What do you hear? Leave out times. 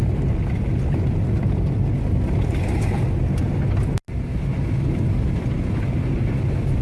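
Car driving down a gravel logging road, heard from inside the cabin.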